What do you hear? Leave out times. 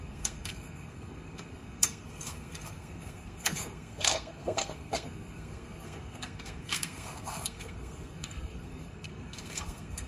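Light, scattered metallic clicks and clinks of small bolts, nuts and tools being handled while bolts are put back into a metal pole-mount clamp.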